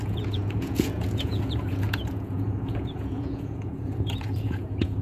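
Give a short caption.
Baby chicks peeping in short high chirps while pecking feed from a plastic toy truck's cab, with scattered sharp taps, over a steady low hum.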